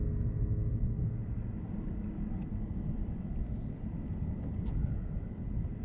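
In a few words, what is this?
engine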